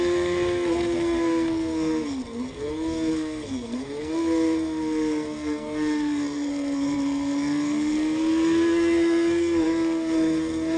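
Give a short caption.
Suzuki GSX-R inline-four sport bike engine on track.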